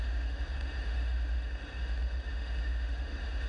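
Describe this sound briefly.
Dune buggy engine idling steadily, heard from the driver's seat of the stopped buggy.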